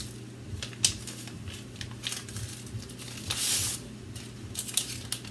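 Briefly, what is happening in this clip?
A plastic packet of dried rice paper wrappers crinkling while the stiff sheets are pulled out one at a time.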